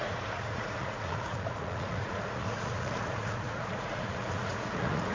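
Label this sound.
wind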